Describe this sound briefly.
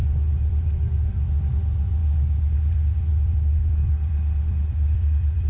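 Steady low drone of a passenger ferry's engines heard on board, with a few constant hums above it.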